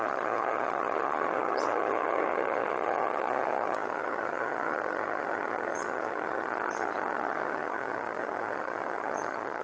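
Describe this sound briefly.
The four CFM56 turbofan engines of a Douglas DC-8 run at takeoff power through the takeoff roll and liftoff.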